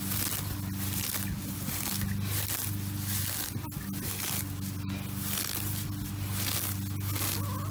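Clover and grass being torn up by hand: repeated short rasping rips of stems pulling loose, about two a second.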